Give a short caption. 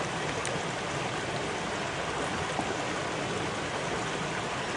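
Shallow stream running over stones.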